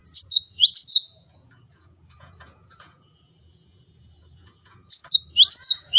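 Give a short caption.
Cinereous tit (gelatik batu) singing loud, high, sharply falling whistled notes.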